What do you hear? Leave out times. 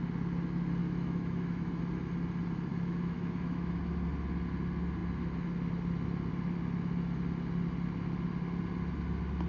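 Skid-steer loader's engine running steadily at an even pitch while the machine carries a log in its grapple and lifts it onto a trailer.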